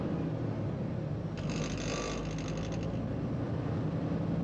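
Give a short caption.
Semi truck's diesel engine and road noise heard from inside the cab while driving: a steady low drone whose pitch shifts a little as the engine speed changes. A few short hissing or rattling noises cut in.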